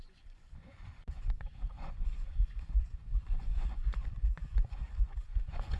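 A stream trickling quietly, then from about a second in, skis sliding and scraping over snow with a loud low rumble of wind on the helmet camera and irregular knocks.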